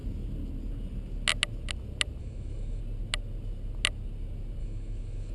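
Low steady rumble heard from inside a car cabin, with six sharp clicks or taps between about one and a half and four seconds in.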